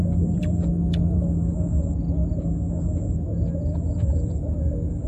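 Outdoor ambience: a steady high-pitched insect drone over a low, even hum, with a few short sharp clicks.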